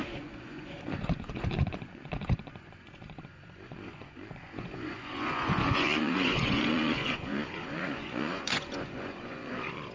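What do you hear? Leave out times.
Motocross bike engine heard from on board, revving hard in repeated bursts and dropping off the throttle between them as the bike rides a dirt track. Sharp knocks and clatter from the bike over the bumps.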